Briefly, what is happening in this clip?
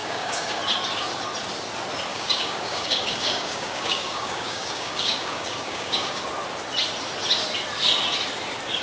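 Birds chirping.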